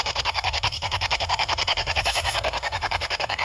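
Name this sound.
spirit box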